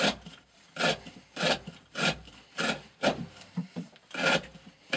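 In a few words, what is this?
knife whittling wood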